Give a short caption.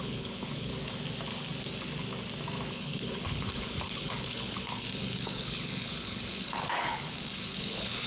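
Charque and diced potatoes sizzling in a frying pan while a silicone spatula stirs them, with light scrapes and clicks.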